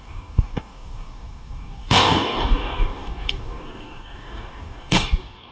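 Two shotgun shots about three seconds apart, fired at a rabbit run by beagles, each followed by a short echo that fades away, longer after the first.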